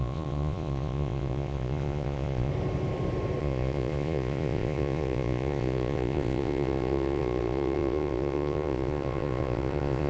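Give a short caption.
Alsthom diesel-electric locomotive's engine running steadily at low power close by, a deep even drone with a thin steady whine above it, as the locomotive shunts freight wagons.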